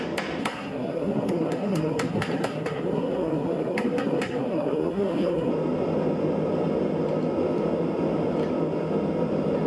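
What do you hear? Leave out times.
Hand hammer tapping a red-hot steel bar against the pins of a bending fork on an anvil.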